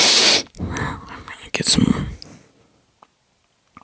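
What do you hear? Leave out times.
A young man's voice muttering and whispering under his breath.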